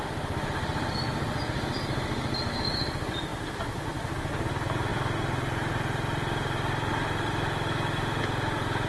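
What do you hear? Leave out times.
Small motor scooter engine running steadily as the scooter is ridden, a continuous low hum with road noise.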